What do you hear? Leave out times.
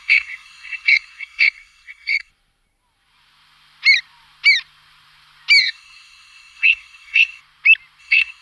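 A small bird calling over and over.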